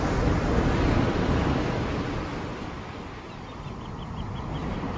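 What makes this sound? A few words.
waves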